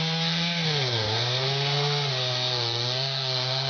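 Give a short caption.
Stihl two-stroke chainsaw cutting through a teak log.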